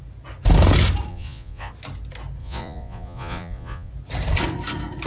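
Wire birdcages clattering and rattling as they are handled: a burst of metallic clinks with a dull bump about a second in, and another longer one near the end.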